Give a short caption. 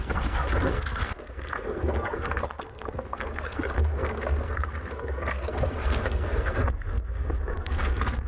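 Whitewater rushing and splashing right over a board-mounted action camera in heavy surf, with a steady deep rumble of water and wind buffeting the microphone and many short splashes of spray hitting the housing.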